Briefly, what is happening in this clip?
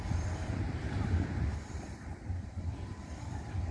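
Wind buffeting the microphone as an uneven low rumble, with a faint hiss of open-air beach ambience above it.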